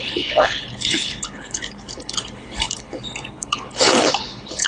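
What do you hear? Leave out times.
Close-up sounds of eating by hand: fingers squishing and mixing wet rice and vegetable curry on a steel plate, with chewing. Many small irregular wet clicks.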